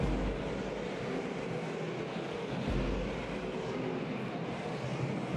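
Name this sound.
race car engines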